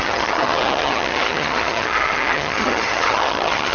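Small waves lapping and wind over open water, a steady rushing noise that swells and eases slightly, with a faint brief high tone about two seconds in.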